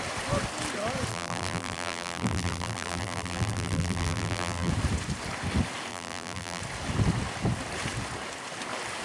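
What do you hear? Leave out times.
Wind rumbling and buffeting on the microphone over open water.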